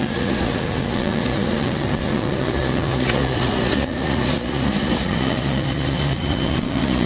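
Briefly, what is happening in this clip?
Inside the carriage of a JR Chuo-Sobu line electric commuter train running along the line: steady rumble of wheels on rail with a steady low electric hum from the train.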